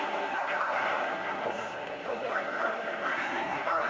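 A small dog yipping and barking in several high calls over the steady murmur of an arena crowd.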